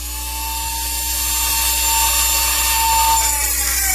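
Dremel rotary tool with a small abrasive cut-off wheel whining at high speed as it grinds a slot into a steel guitar bridge plate, throwing sparks. A hiss of grinding metal comes in about a third of half a second in and fades out around three and a half seconds in, while the motor's pitch shifts slightly.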